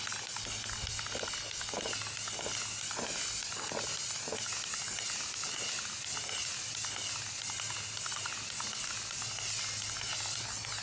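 Aerosol spray paint can spraying: a steady hiss with many small ticks running through it.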